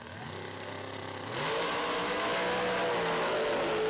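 Two Beetle-bodied drag cars launching off the start line: engine pitch climbs as they rev, then about one and a half seconds in it gets much louder as they go to full throttle and run down the strip.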